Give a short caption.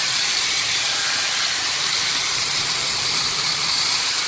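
Angle grinder with a sanding disc starting up and running with a steady high whine and hiss as it sands a wooden vase turning on a lathe.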